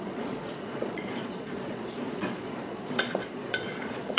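Metal fork clinking against a dinner plate while scooping salad. There are three sharp clinks with a brief ring in the second half.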